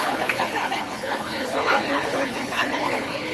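Indistinct talking from several people at once, no words clear.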